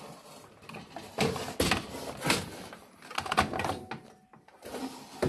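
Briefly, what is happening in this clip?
Sheet-metal gas boiler burner assembly clattering and scraping against the boiler housing as it is pushed and shifted into place, with several sharp metal knocks in between.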